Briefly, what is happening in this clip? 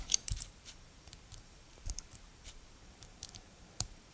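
Small hard-plastic clicks of LEGO minifigure parts being pulled off and pressed on, a head swapped on the torso and a cap snapped onto the hair. The clicks are sharp and separate.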